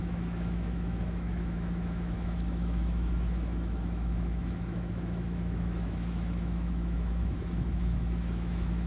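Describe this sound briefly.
A Macwester Seaforth sailing yacht's engine running steadily under way: a constant even hum over a low rumble.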